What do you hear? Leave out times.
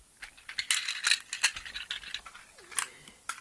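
Plastic parts of a Power Rangers Megazord toy clicking and clacking as it is handled and transformed quickly, with many irregular sharp clicks and short spells of rustling.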